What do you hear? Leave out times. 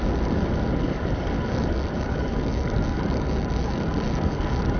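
Wind rushing over the microphone of a handlebar-mounted camera on a road bike descending a mountain pass at speed: a loud, steady, deep rush with a faint steady thin tone under it.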